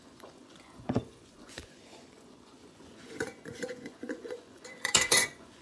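Kitchen dishes and utensils clinking and knocking: a single knock about half a second in, a run of light clinks with a faint ring around the middle, and a louder clatter near the end.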